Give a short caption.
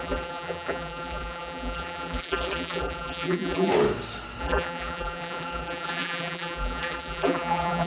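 Steel rods and tools clanking on a steel welding table.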